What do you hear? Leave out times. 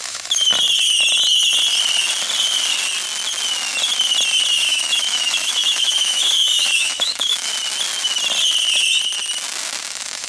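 TNT Screaming Demons 100-shot firework cake firing a long string of screaming whistle shots over a rushing hiss with crackle.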